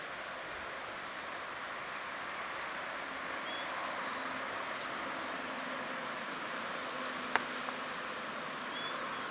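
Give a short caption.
Countryside outdoor ambience.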